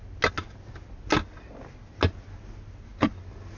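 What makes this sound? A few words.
knocking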